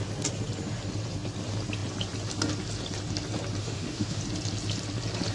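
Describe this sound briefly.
Dal puris deep-frying in hot oil: a steady sizzle with many small crackles and pops.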